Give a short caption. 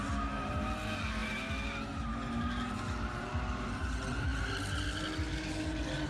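Stunt vehicle's engine revving up and down with tyres squealing and skidding, as in drifting or spinning manoeuvres.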